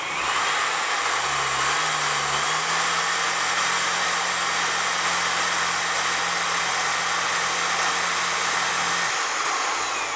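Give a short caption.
Corded drill driving a 3.5-inch hole saw through the wall.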